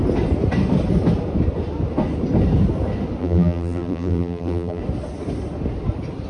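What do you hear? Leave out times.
Mumbai suburban local train (an electric multiple unit) running along the track, heard from the open doorway of a coach.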